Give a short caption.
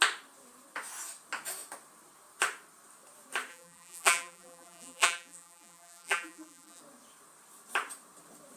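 Kitchen knife chopping tomatoes on a wooden cutting board.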